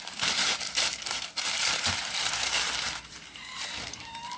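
Plastic courier mailer pouch crinkling and rustling as it is handled, busiest over the first three seconds and quieter after.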